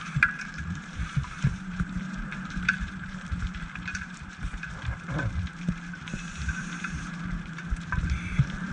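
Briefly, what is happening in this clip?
Underwater sound heard through a camera housing.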